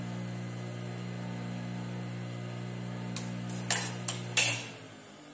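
Steady hum of an industrial sewing machine's motor left running. Near the end come a few sharp scissor snips as loose thread ends are trimmed, and the hum dies away about four and a half seconds in.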